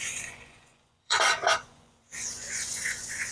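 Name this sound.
griddle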